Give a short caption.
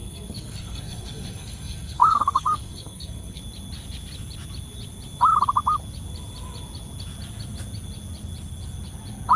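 Zebra dove (perkutut) cooing.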